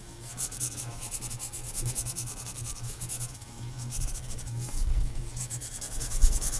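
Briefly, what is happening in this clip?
Graphite pencil (Design Ebony) scratching and shading on sketchbook paper in repeated short strokes, over a steady low hum.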